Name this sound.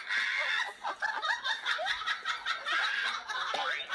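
laughter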